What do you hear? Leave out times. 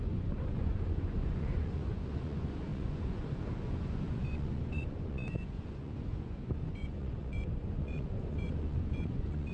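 Wind buffeting the microphone in flight under a paraglider.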